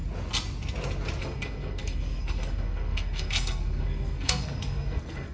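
Scattered light clicks and taps of a drain channel and its bolt being handled and offered up against the hoop of a soft-top bar set, over a steady low hum.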